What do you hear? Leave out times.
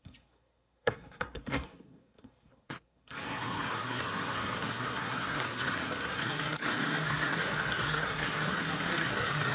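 Small electric food chopper with a press-down motor top, blending pieces of raw cod into fish paste: after the clicks and knocks of the plastic bowl, blade and lid being fitted.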